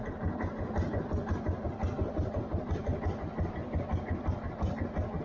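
Boat engine running slowly at trolling speed, a steady low chugging of about five beats a second.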